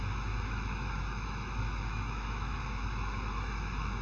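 Steady background hiss of the recording, with a faint low hum and several faint, steady high-pitched tones under it.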